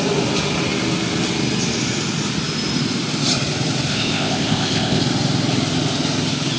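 Steady low background rumble with a faint brief tick about three seconds in.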